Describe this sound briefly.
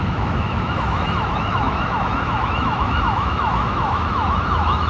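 Distant emergency-vehicle siren in a fast yelp.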